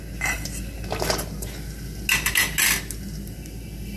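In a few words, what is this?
frying pan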